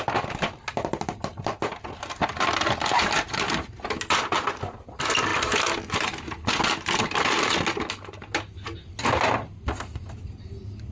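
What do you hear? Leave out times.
Cardboard toy box and clear plastic blister tray crackling and rustling in the hands as an action figure is unpacked.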